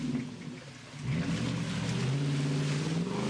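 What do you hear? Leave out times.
Ford Raptor pickup's V8 engine revving hard again and again under load as the truck churns through deep mud and water, its pitch climbing and falling.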